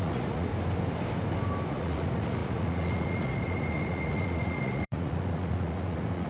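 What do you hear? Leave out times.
Steady rumble of rail traffic on a station platform.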